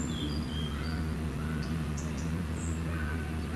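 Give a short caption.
Small birds chirping and calling in short, high notes.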